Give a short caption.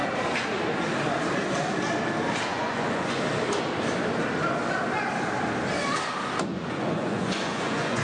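Ice hockey game in play: overlapping voices of spectators and players calling and shouting throughout, with thuds and slams of puck, sticks and bodies against the boards.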